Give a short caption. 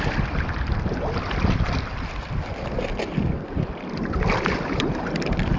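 Water sloshing and splashing around a float tube as fins kick and a fishing line is hauled in by hand.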